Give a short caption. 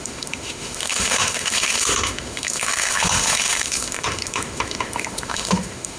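Wooden spoon stirring thick penne pasta with meat sauce and shredded mozzarella in a stainless steel pot: wet squishing and scraping in three bouts, with a few light knocks.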